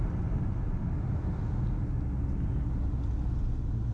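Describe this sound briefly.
Straight-piped Dodge Challenger R/T's 5.7-litre HEMI V8, heard from inside the cabin. It holds a steady low note.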